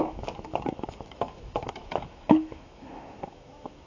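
Paintball markers firing: an irregular series of sharp pops, several in quick succession, the loudest about two and a half seconds in with a short ring, thinning out over the last second.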